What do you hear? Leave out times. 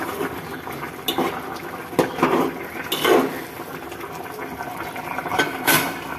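Okra, potato and fish curry bubbling at a rolling boil in an aluminium pot while a long metal spatula stirs it, scraping and knocking against the pot a few times.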